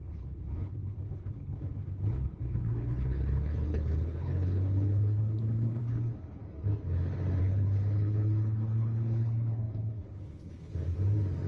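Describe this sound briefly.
Mercedes-Benz 1620 truck's six-cylinder diesel engine pulling hard under load, heard from inside the cab, with a short drop in sound at each of about four gear changes.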